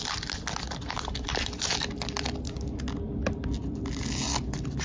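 A foil Pokémon booster pack being torn open and its wrapper crinkled: a string of sharp crackles and rustles, one louder crack about a third of a second in.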